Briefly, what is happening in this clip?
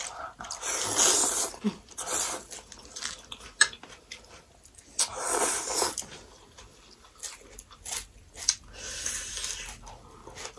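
Close-miked eating: chewing and crunching with irregular slurps of noodle soup and clicks of spoons and forks against the bowls.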